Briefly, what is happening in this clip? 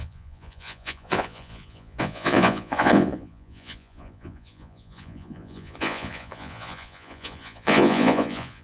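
Broken glass fragments and dry leaves clinking and rustling as they are raked and scooped off a rusted car floor pan.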